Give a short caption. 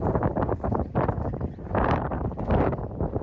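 Wind buffeting the microphone in uneven gusts, loud and rumbling.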